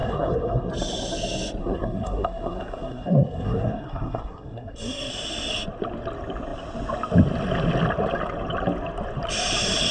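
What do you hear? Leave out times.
Scuba diver breathing through a regulator underwater.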